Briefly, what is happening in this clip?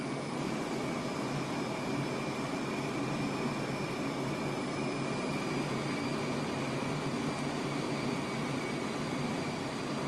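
Steady engine and airflow noise inside an airliner's cockpit on final approach, with a faint steady high whine over it.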